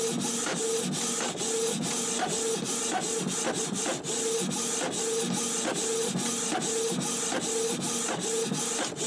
Sound effects > Objects / House appliances
canon pixma print colour1
Recording of a Canon Pixma TS3720 all-in-one printer. To get this recording, the microphones were placed inside the edge of the printer. Then we set the printer off. Do not attempt this yourself without an expert assisting you, as I had a printers expert with me when setting this up.
ASMR, Canon, Canon-Pixma, computer, ink-jet, Inkjet, mechanical, nk-jet, nostalgia, office, Pixma, printer, printing, robot, technology, work